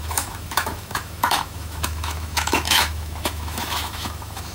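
Light clicks and rustles of a small white cardboard jewellery box and its packaging being handled and opened by hand. There are about eight short, irregular taps, the sharpest around a second and a half and three seconds in.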